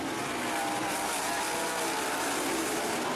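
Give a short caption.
Several dirt late model race cars' V8 engines running hard on a dirt oval: a loud, continuous engine drone whose pitch wavers as the cars power through the turns.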